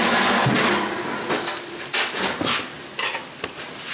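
Clatter of an enamelled cast iron skillet and utensils on a stovetop: a loud knock at the start, then a few lighter knocks and scrapes that fade away.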